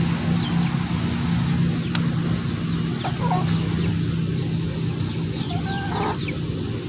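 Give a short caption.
Chickens clucking softly now and then.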